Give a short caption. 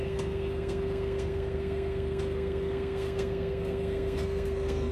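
Cabin sound of a Volvo 7900A Hybrid city bus, diesel-electric hybrid drive: a steady whine over a low drivetrain rumble.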